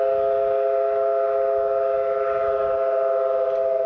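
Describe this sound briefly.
An old Norwegian electric train's whistle blowing one long, steady blast: a chord of several tones held without a break.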